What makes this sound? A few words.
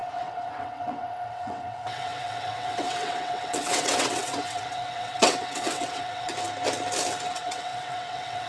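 baking tray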